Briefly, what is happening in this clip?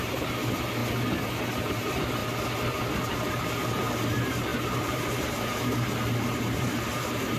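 Motorboat engine running steadily at towing speed, a low hum over the rushing water of the churning wake.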